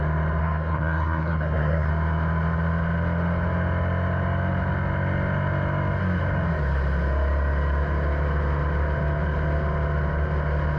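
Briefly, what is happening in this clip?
On-board sound of a Formula Vee race car's air-cooled Volkswagen flat-four engine running hard at racing speed.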